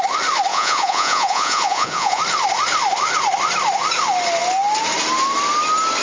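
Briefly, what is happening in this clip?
Fire engine's siren heard from inside the cab while driving.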